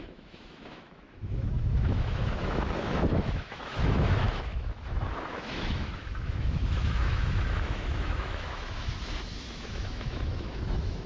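Wind buffeting an action camera's microphone during a fast downhill ski run: a heavy low rumble that comes in about one and a half seconds in and surges a few times, over the hiss of skis sliding on groomed snow.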